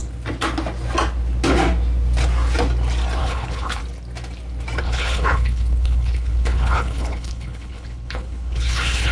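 Milk poured into a skillet of bow-tie pasta in thick alfredo sauce and stirred in with a plastic spatula to thin it: quiet liquid splashing and wet squelching, with scattered clicks and knocks of the spatula against the pan, over a low steady hum.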